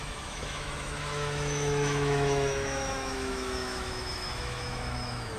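Radio-controlled electric model airplane flying overhead: its motor and propeller give a steady buzzing whine that grows louder about one and a half seconds in and drops in pitch near the end.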